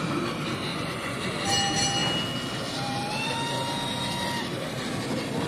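Steady background hubbub of an exhibition hall, with two thin whistle-like tones: one short about one and a half seconds in, then a slightly higher, longer one a little later.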